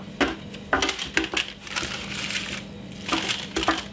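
Greaseproof paper crinkling and rustling as carrot pieces and garlic halves are set into a paper-lined roasting tray, with several light, irregular knocks.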